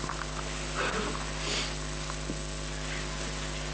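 Steady electrical mains hum from the microphone and sound system, with a few faint small clicks and a soft hiss about one and a half seconds in.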